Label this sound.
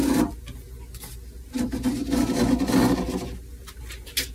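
framing square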